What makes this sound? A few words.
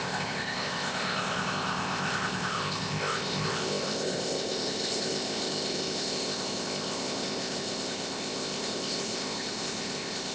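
diesel engine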